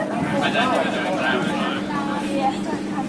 Piazza Sordello 46100 Mantua, Italien - People
recorded with iPhone 4s, Hindenburg Field Recorder